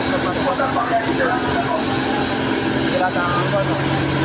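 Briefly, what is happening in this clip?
Fire truck engine running steadily.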